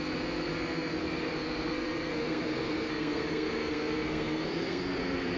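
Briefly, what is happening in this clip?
Small quadcopter drone's motors and propellers buzzing in flight, a loud, steady multi-tone whine heard close up from the drone's own camera.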